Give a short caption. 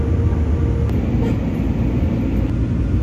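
Light rail train running, heard from inside the passenger car: a steady low rumble of wheels and motors.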